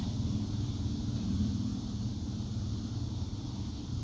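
Steady low background rumble, with a short click at the very start.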